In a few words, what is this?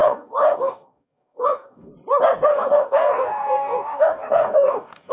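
dog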